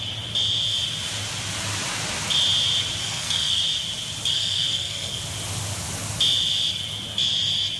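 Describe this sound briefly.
Fire alarm sounder beeping in groups of three with a pause between groups, the temporal-three evacuation signal that goes with the foam system's discharge. Under it is a steady rush of high-expansion foam pouring down from the ceiling foam generators.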